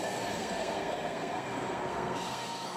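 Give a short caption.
Train passing slowly on electrified track: wheels click over rail joints.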